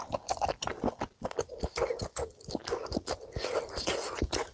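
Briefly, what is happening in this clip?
Close-miked chewing and biting of a mouthful of spicy stir-fried chicken (dakgalbi) and udon noodles: a dense, irregular run of wet mouth clicks.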